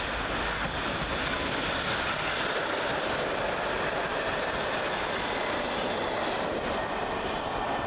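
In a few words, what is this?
freight train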